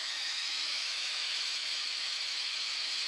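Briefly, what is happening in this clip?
Angle grinder with a 125 mm diamond blade dry-grinding the edge of a granite slab: a continuous high-pitched whine and grinding hiss.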